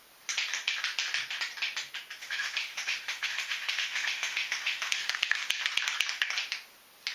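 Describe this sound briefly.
Aerosol can of Plasti Dip being shaken hard, its mixing ball rattling in quick clicks.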